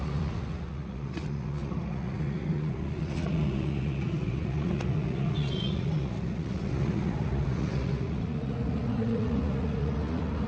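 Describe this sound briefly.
A motor engine running, its pitch shifting now and then.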